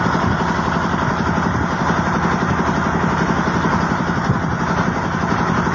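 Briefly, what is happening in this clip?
A river boat's engine running steadily under way: an even, loud drone with a constant low hum.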